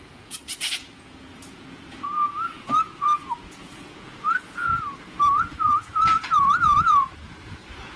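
A person whistling a short wavering tune, a string of notes starting about two seconds in and ending in a quick up-and-down warble near the end. A few sharp clicks come before it.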